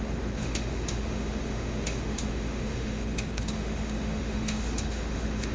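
Scattered light clicks and taps, about a dozen, of hands handling the plastic energizer case and its toggle switch while fitting a rubber switch cover, over a steady low hum.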